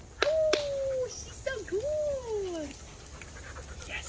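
A dog whining in two drawn-out whimpers that fall in pitch, the second dipping and rising before sliding down. Two sharp clicks come in the first second.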